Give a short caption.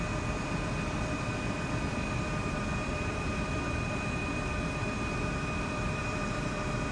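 Helicopter turbine and rotor noise heard on board in flight: a loud, steady rushing drone with a constant high whine on top.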